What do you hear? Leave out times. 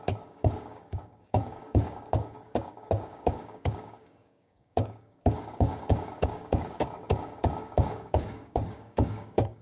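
A lump of baked black Thursday salt being pounded on sackcloth.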